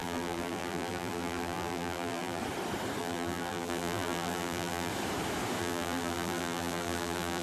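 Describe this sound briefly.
Small waterfall cascades pouring into a pool: a steady rush of falling water.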